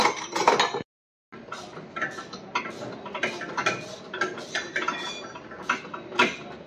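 Steel wrenches and sockets clinking and knocking against metal as the bolts holding the car's front subframe are undone from below, a run of irregular sharp clinks. The sound breaks off completely for about half a second about a second in.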